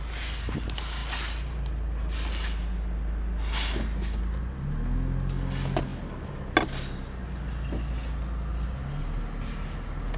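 Car engine and road hum heard from inside the cabin, low and steady, its pitch shifting about halfway through. Several brief rushes of hiss in the first half and a few sharp clicks and knocks from handling inside the car.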